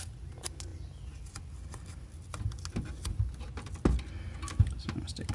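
Scattered light clicks, rustles and a few soft knocks of hands handling blue painter's tape against the plastic Apple IIgs case.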